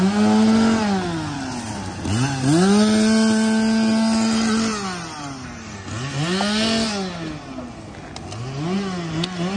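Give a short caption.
Two-stroke chainsaw cutting up a fallen tree.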